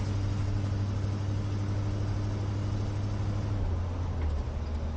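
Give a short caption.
A 1970 Chevrolet 2500 pickup driving, heard from inside the cab: a steady low engine drone over tyre and road noise.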